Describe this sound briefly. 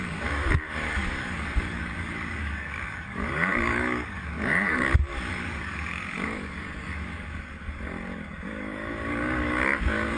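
Honda motocross bike's engine revving hard and falling off again and again as the rider works the throttle and shifts gears, heard from on board. A few sharp thumps break in along the way.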